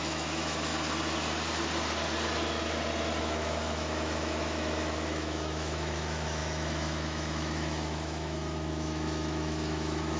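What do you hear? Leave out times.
John Deere 2653B trim mower's Yanmar 3TNV70 three-cylinder diesel engine running steadily.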